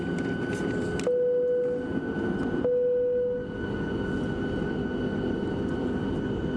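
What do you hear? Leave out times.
The CFM56-7 jet engines of a Boeing 737-700 running at taxi power, heard from inside the cabin: a steady rumble with a high fan whine.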